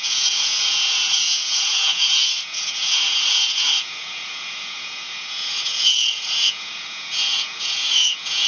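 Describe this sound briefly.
Wood lathe running while a gouge cuts a spinning wooden spindle.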